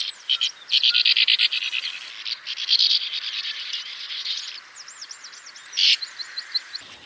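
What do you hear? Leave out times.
Sand martins (bank swallows, Riparia riparia) twittering.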